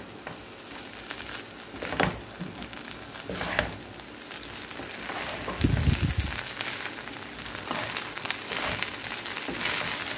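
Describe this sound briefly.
Fried rice sizzling and crackling in a nonstick frying pan as it is stirred and tossed with a wooden spatula, with a few knocks of the spatula against the pan.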